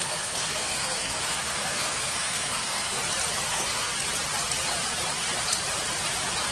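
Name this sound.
rain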